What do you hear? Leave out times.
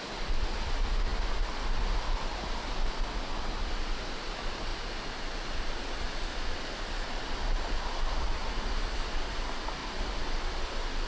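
Wind buffeting the microphone with a low rumble, over the steady rush of river water pouring over a weir.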